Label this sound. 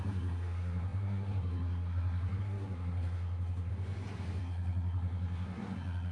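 freight train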